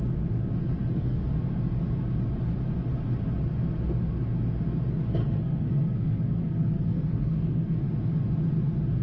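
Steady flight-deck noise of a Boeing 787-9 in flight: an even low rumble of airflow and engines with a faint hum, unchanging throughout.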